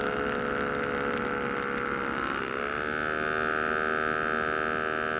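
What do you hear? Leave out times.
Handheld electric vacuum sealer pump running against the valve of a reusable vacuum bag around a salami.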